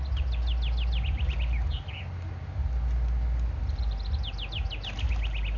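A songbird singing two quick phrases of rapid, downward-sliding chirps, each ending in a lower note, over a loud low rumble.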